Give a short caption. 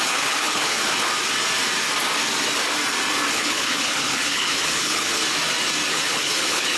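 Robot vacuum cleaner running steadily as it sweeps and sucks up rolled oats and powder from a wood-laminate floor, with a few short sharp clicks along the way.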